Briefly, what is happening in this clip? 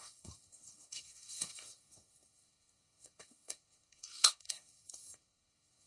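Sheets of printed paper rustling and sliding as they are handled and shuffled, with scattered sharp clicks of a handheld corner-rounder punch trimming page corners.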